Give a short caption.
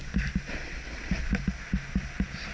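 Snowboard riding down steep, chopped-up snow: the board hisses and scrapes through the snow, with many small thumps over the bumps and the hiss swelling several times. Wind rumbles on the microphone throughout.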